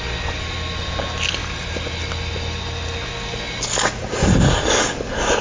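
Close-up eating sounds: a man bites into a chicken drumstick, tears the meat off and chews it. A loud run of bites and mouth noises starts about four seconds in and lasts roughly a second and a half, over a low steady hum.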